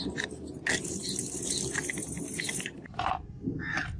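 Wire brush scrubbing a rusty steel cleaver blade, a scratchy back-and-forth rasp with a sharp click about a second in. The scrubbing stops about three seconds in, followed by a couple of light handling knocks.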